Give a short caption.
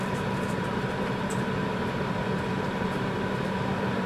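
A steady machine hum from kitchen equipment running, over a pan of tteokbokki sauce boiling, with a few soft pops from bursting bubbles.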